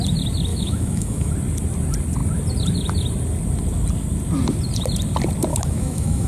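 A bird calling in short runs of four or five quick, high, falling notes, repeated about every two to three seconds, over a steady low rumble. A few sharp clicks come in the second half.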